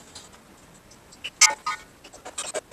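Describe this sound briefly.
Irregular clicks, taps and light metal clinks from handling propane tank fittings and hoses.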